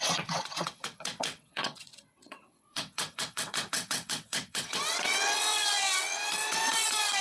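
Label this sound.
hand plane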